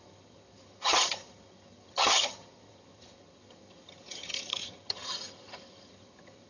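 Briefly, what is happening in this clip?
Umarex H&K G36C airsoft electric gun (AEG) firing single shots on semi-auto, each a short sharp crack.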